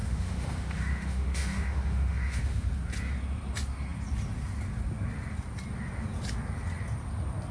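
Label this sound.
crow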